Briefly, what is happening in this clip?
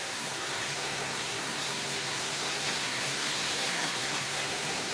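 Heavy rain beating on a car's roof and windshield, heard from inside the cabin, with spray from the tyres on the flooded road.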